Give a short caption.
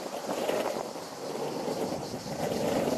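Skateboard wheels rolling steadily over plank boardwalk decking, a continuous rumbling roll with a few sharper clicks along the way.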